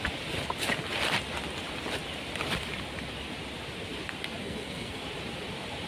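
Footsteps and brushing through undergrowth and leaf litter, with a few short sharp clicks scattered through them, the loudest about two and a half seconds in, over a steady faint hiss.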